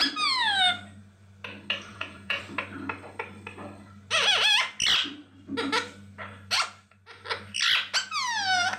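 Indian ringneck parakeet squawking and chattering: short sharp calls and clicks, with longer calls that slide down in pitch near the start and about seven and a half seconds in.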